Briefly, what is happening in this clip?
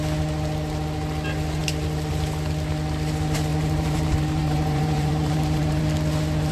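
A steady machine-like hum holding one pitch throughout, with a couple of faint ticks.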